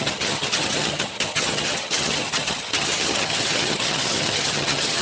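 Firecrackers going off in rapid succession, a loud unbroken crackle of bangs too fast to count, with louder cracks standing out now and then.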